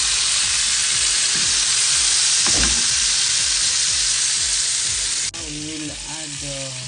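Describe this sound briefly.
Maya-maya (red snapper) steaks frying in hot cooking oil in a pan: a loud, steady sizzle.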